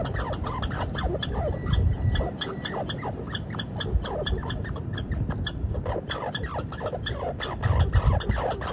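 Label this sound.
squirrel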